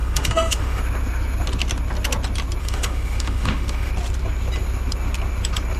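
Truck engine running with a steady low rumble, with scattered light clicks and rattles over it.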